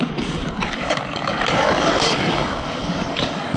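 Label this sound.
scooter wheels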